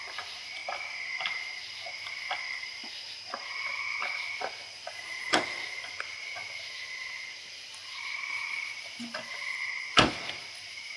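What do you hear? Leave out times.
Night ambience of insects chirping in a steady pulsing rhythm.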